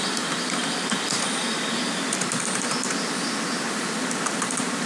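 Scattered keystrokes on a computer keyboard: a few isolated taps, then a quick run of keys near the end, over a steady faint hiss.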